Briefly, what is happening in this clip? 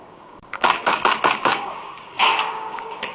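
Airsoft gun firing a quick string of about six sharp shots.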